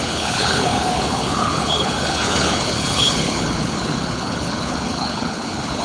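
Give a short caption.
Light road traffic: now and then a motorcycle or car passes on a quiet street, over a low steady background.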